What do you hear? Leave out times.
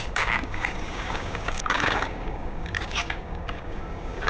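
Plastic toy packaging being crinkled, crunched and pulled open by hand, with irregular crackles and snaps.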